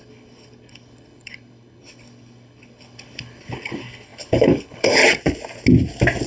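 A faint room hum for the first few seconds, then gloved hands handling cardboard boxes of trading-card packs: soft rustling that turns into a run of short knocks and scrapes from about four and a half seconds in.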